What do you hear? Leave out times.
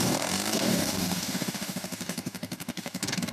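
ATV engine revving up and down under load while the quad sits stuck in deep mud, its wheels spinning and throwing mud.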